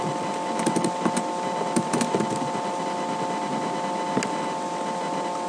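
Computer keyboard keys being typed in two short clusters of clicks, about half a second in and again about one and a half seconds in, with a single sharper click a little after the middle. A steady hum runs underneath.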